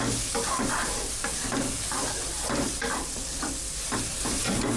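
Sliced shiitake mushrooms sizzling in oil in a granite-coated wok, stirred with a wooden spatula that scrapes and knocks against the pan at irregular moments.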